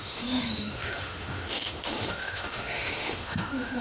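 A seedless orange being cut in half with a knife: a short wet, rustling slice a little before the middle, a weaker one after it, and a sharp knock near the end. Small birds chirp in the background.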